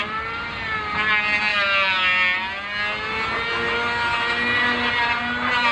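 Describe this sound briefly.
Handheld corded electric power tool running against timber, its motor whine dipping in pitch and recovering over and over as it bites into the wood and eases off.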